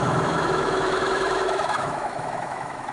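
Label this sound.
drill press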